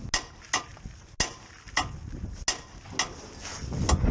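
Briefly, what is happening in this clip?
Hammer blows on the steel front suspension of a Mini.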